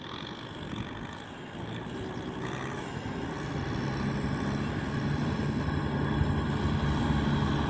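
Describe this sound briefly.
Kubota tractor's diesel engine running under load as it pulls a trailer, growing steadily louder as it approaches and passes close.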